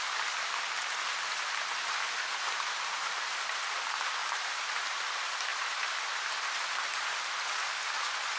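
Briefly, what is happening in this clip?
Gentle rain falling steadily, an even, dense patter of many small drops.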